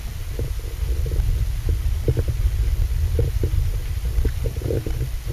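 Muffled low rumble of water movement and handling noise, picked up by a camera held underwater, with scattered soft knocks.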